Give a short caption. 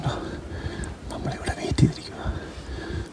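Whispered speech: men talking in hushed voices.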